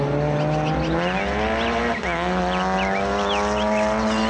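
Red Audi RS 3 touring race car's engine under acceleration. Its pitch climbs, drops sharply at a gear change about two seconds in, climbs again, and drops at another shift near the end.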